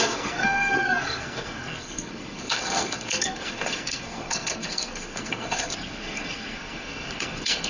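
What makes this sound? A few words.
hand tools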